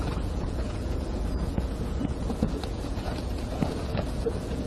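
Racehorses cantering past on a soft sand track, their hoofbeats dull scattered thuds, over a steady low rumble of wind on the microphone.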